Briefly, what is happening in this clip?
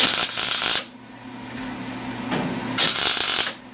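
MIG welder laying a row of short tack welds on a sheet-steel fender.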